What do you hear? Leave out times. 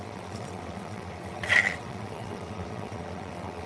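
Kitchen utensils and dishes clinking and knocking as they are handled during cooking, about seven scattered strikes in the first two-thirds, over a steady low hum.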